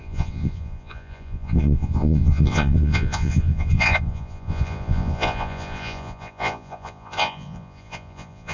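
Scattered light metal clicks and taps as a parking brake shoe and its springs are handled and fitted against the backing plate, with a low rumble for a few seconds in the middle.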